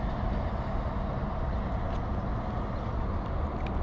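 Steady low rumble of road traffic on a highway bridge, with a couple of light clicks near the end.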